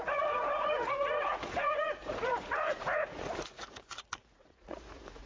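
A pack of beagles baying together, several overlapping voices in rapid repeated arched calls, that fades out about two and a half seconds in. A few sharp snaps of brush follow near the end.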